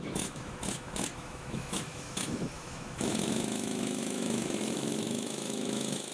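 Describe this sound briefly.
Hydraulic pile-driving rig on an excavator running steadily.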